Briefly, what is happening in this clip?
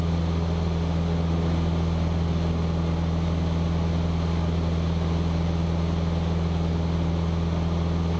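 Cessna 150's Continental O-200 four-cylinder engine and propeller droning steadily at a constant pitch, heard inside the small cockpit.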